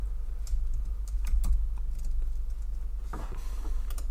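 Typing on a computer keyboard: quiet, irregular key clicks.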